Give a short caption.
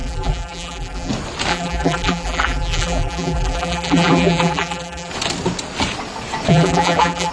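Irregular clunks, thumps and scrapes as a stuck auto-rickshaw is lifted and shoved around by hand in mud, its engine off.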